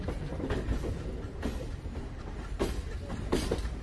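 Passenger train coaches running on the rails, heard at an open coach doorway: a steady low rumble of the wheels with several sharp, unevenly spaced clacks over the rail joints.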